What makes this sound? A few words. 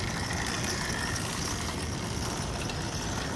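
vehicle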